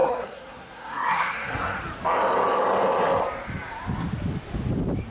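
Steller sea lions calling: a short, loud, hoarse call right at the start and a longer one about two seconds in, followed near the end by lower, pulsing grunts.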